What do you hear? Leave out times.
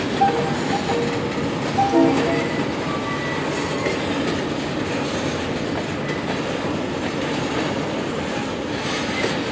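Freight train of empty covered grain hoppers rolling through a grade crossing, wheels clicking over the rail joints.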